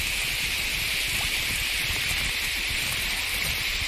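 A steady, even high hiss with nothing under it, unchanging throughout.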